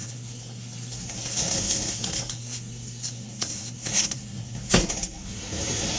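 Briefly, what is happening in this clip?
Galileo Office Minipack shrink wrap machine humming steadily while a bundle wrapped in plastic film is fed in, the film crinkling.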